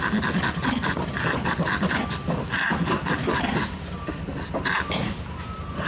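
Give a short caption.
Long-tailed macaques making short, rough, breathy calls in uneven bursts.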